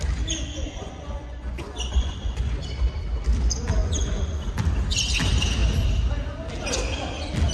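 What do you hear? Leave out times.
Basketballs bouncing on a hardwood gym floor in repeated dribbling thuds, echoing through a large hall.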